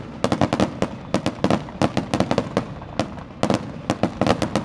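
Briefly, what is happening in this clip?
Aerial fireworks shells bursting in a rapid, continuous barrage.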